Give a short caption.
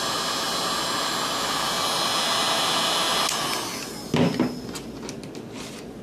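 Heat gun blowing steadily with a high whine, heating a phone's back glass to soften the adhesive.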